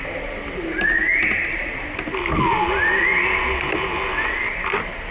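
Animal calls: three short high calls, each rising in pitch, and one lower falling call, with a few sharp clicks between them.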